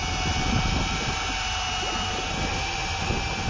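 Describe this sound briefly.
Steady motor drone holding several even tones, with wind buffeting the microphone.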